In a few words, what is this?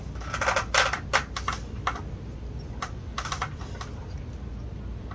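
helmet handling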